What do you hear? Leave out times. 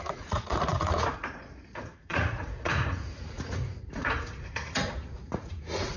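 Irregular metallic clicks and knocks as a coilover strut is worked up into the wheel well and its mounting hardware is fitted by hand.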